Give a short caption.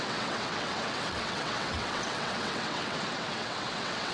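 Plastic food pouches crinkling and rustling in the hands.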